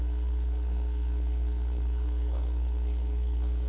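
Steady electrical mains hum: a low, unchanging drone with a ladder of higher overtones.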